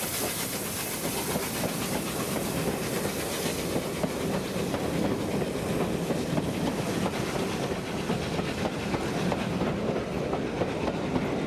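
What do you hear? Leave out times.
Peppercorn A1 Pacific steam locomotive 60163 Tornado and its train of coaches rolling past, wheels clattering steadily over the rail joints.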